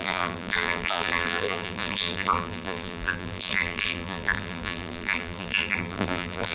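Irregular clinks, taps and knocks of kitchen utensils and dishes being handled, with a louder clatter just under one and a half seconds in, over a faint steady hum.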